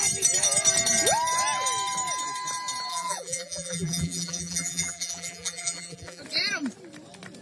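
A cowbell clanging rapidly for about three and a half seconds, the signal that starts a new loop of a backyard ultra, mixed with whoops and cheers from the runners and onlookers. A last whoop rings out about six and a half seconds in as the runners set off.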